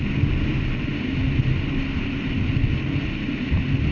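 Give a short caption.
Motion Powerboats 43GT catamaran running steadily under way: a continuous engine drone mixed with the rush of wind and water over the bow.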